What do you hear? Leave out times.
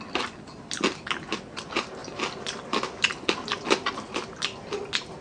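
Close-miked eating sounds of a person chewing a handful of rice and coconut-milk-stewed tilapia.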